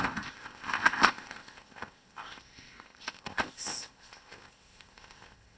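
A small plastic lotion bottle being pulled out of a cardboard advent-calendar compartment and handled, making sharp clicks and cardboard rustles. The loudest come at the start and about a second in, with a few more just before four seconds, then it goes quieter.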